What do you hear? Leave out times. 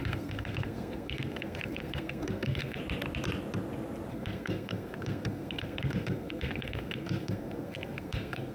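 Typing on an RK Royal Kludge S98 96% mechanical keyboard fitted with pale green tactile switches.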